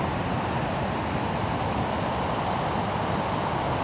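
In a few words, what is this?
river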